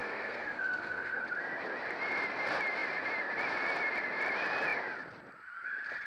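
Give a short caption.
Mountain bike riding fast downhill on a dirt and gravel trail: steady rush of tyre and wind noise with a high whine that wavers up and down in pitch, and scattered sharp clicks.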